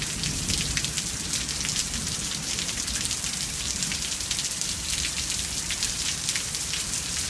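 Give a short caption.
Steady spring rain falling.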